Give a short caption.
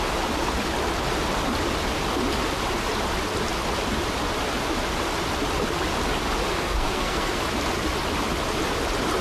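Mountain river water running steadily over stones, an even rushing noise.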